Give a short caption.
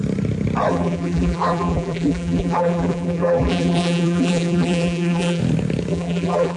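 A mini dirt bike's small engine running.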